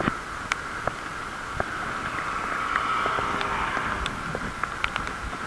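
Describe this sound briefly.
Bicycle ride on wet city streets in light rain: a steady hiss of riding noise, with scattered sharp clicks and rattles.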